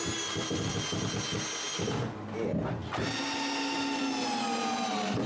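Power drill driving screws, in two long runs with a short pause between them; in the second run the motor's pitch slowly falls.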